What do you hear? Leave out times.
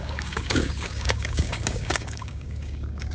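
Water splashing.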